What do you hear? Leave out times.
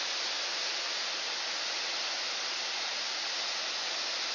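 Heavy typhoon surf breaking on the coast, a steady roar of waves and spray.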